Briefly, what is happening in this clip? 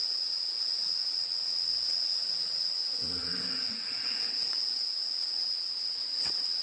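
Night insects, crickets or katydids, trilling in one continuous, even, high-pitched buzz.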